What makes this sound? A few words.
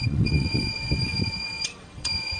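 inverter buzzer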